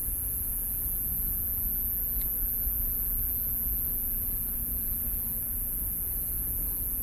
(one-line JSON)
{"title": "北投區豐年里, Taipei City - Environmental sounds", "date": "2014-03-18 18:59:00", "description": "Traffic Sound, Environmental Noise\nBinaural recordings", "latitude": "25.13", "longitude": "121.49", "timezone": "Asia/Taipei"}